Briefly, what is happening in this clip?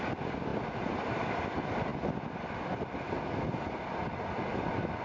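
Steady running noise of a passenger train at speed, heard through an open carriage window: wheels rolling on the rails mixed with the rush of air past the microphone.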